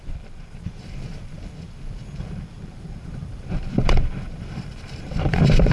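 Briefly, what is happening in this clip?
Wind and gear rustle on a chest-mounted action camera.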